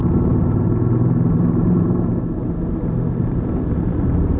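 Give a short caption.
Honda CTX700 motorcycle's 670 cc parallel-twin engine running under way, its note rising and falling with the throttle.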